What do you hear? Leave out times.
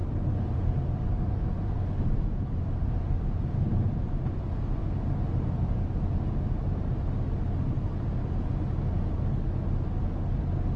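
A car driving: steady, loud low rumble of engine and road noise.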